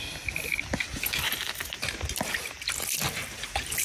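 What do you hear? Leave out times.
Water trickling and splattering over a rock and wet red soil, in uneven bursts with scattered small clicks.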